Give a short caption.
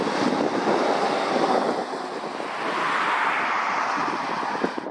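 DAF CF rigid box lorry driving past, a steady rush of tyre and engine noise, with wind buffeting the microphone.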